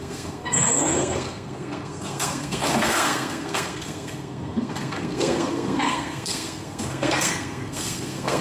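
A kitchen drawer sliding open and shut, with several short clatters and scrapes of cutlery as a spoon is taken out, over the steady hum of a running dishwasher.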